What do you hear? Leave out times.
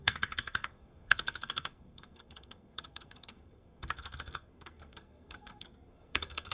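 Typing on Magicforce Smart 68 mini mechanical keyboards with tactile Gateron Brown switches. The keys clack in irregular runs with short pauses between them, and the boards are typed on in turn.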